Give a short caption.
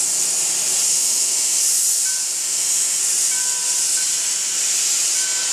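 Steam locomotive venting steam.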